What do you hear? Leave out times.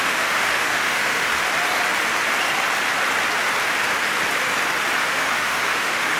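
Large arena audience applauding: dense, steady clapping, with a few faint calls heard above it.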